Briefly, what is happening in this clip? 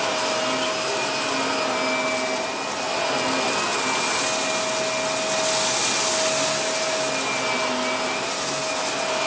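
Bagless upright vacuum cleaner running steadily with a constant motor whine over a loud rush of air, pushed back and forth over carpet, the air noise swelling and easing with the strokes.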